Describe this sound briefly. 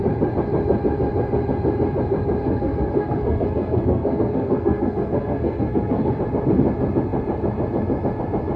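Bakerloo line 1972 stock train running at speed, heard inside the passenger car: steady rolling noise of wheels on rail with the whine of its traction motors, the pitch of the whine rising slowly.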